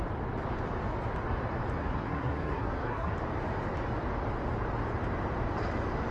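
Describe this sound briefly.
Steady outdoor city background noise: a low, even hum of distant traffic.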